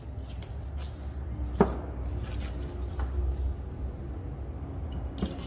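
Metal coilover shock parts being handled and fitted together by hand: scattered small clicks, a sharp knock about one and a half seconds in and a ringing metal clink near the end, over a low steady hum.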